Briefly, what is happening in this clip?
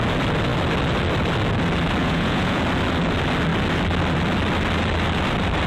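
3W two-stroke gasoline engine and propeller of an RC aerobatic plane running at flight power, heard from a camera on the airframe as a loud, steady drone.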